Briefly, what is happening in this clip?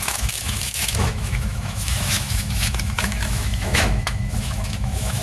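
Hands handling a CD's plastic jewel case, photo card and paper booklet: scattered clicks and taps of plastic and the rustle of paper as the booklet is unfolded, over a steady low rumble.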